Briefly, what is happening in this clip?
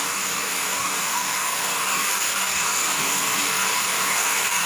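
Band sawmill machinery running steadily: a continuous, even whirring hiss, with no cut heard.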